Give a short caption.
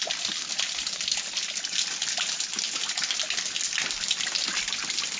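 Springwater dripping: many drops falling at once in a dense, irregular ticking over a steady watery hiss.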